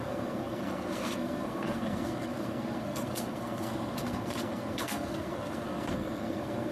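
Artograph Argus AG100 opaque art projector running with a steady hum, with a few clicks and knocks as the picture under it is changed: one about two seconds in, a quick double knock about five seconds in and a sharp click a second later.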